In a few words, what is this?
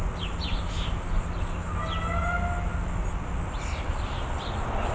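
birds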